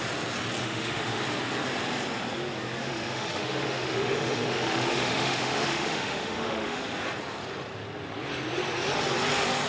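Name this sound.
race car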